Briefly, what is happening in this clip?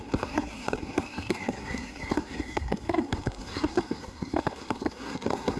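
Fireworks cakes firing nonstop.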